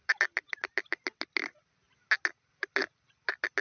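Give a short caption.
Grey francolin calling.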